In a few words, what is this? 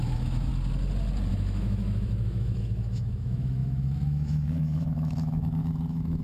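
race car engine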